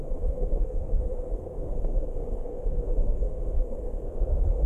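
Stream current heard underwater through a camera's waterproof housing: a loud, steady, muffled rumble, with a few faint ticks.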